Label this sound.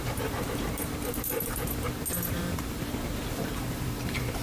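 dog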